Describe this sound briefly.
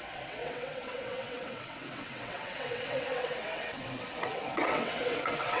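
Spiced masala sizzling softly in a pressure cooker.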